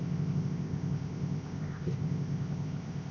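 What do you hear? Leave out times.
Jet airliner engines at takeoff thrust during the takeoff roll, heard from inside the cabin: a loud, steady roar with a strong low hum underneath.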